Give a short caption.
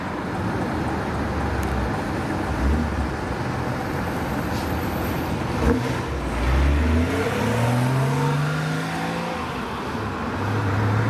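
Air-cooled Porsche 911 (993) flat-six accelerating away hard.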